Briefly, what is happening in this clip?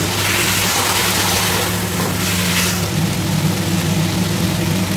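Chicken, potato and carrot pieces sizzling in oil in a metal wok while being stirred with a spatula. The spatula scrapes and knocks against the pan now and then, over a steady low hum.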